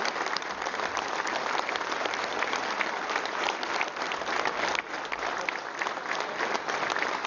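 Large indoor audience applauding steadily, many hands clapping at once.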